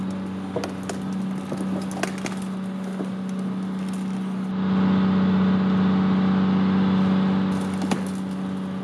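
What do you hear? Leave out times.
Brush and branches cracking and snapping as an overturned SUV is dragged up a brambly riverbank on a tow strap, over a steady mechanical hum from the pulling machine.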